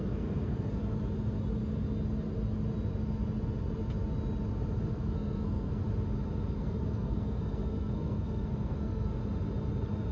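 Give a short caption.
Steady roar of a Boeing 717-200's rear-mounted Rolls-Royce BR715 turbofan and airflow, heard inside the cabin on approach.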